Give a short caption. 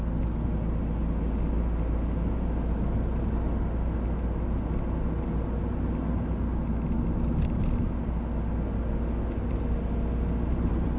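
Steady engine and tyre noise heard inside the cab of a vehicle driving at a constant speed, a continuous low rumble with a faint hum.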